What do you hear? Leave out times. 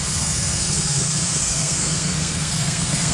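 Steady outdoor background noise: a constant low rumble under a high hiss, with nothing standing out.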